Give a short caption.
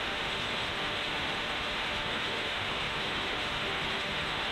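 Loud, steady hiss of static, like white noise, with no change in it and no other sound.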